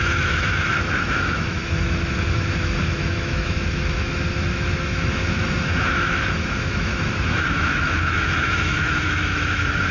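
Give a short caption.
Motorcycle engine running steadily at cruising speed, its note drifting slowly up and down with road speed, over a steady rush of wind and road noise heard from the rider's seat.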